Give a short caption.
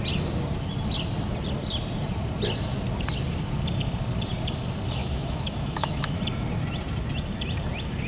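Outdoor ambience: small birds singing series of fast, repeated high notes, coming and going over a steady low rumble, with a few faint clicks.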